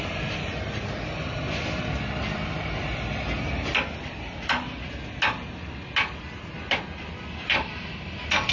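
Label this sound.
hammer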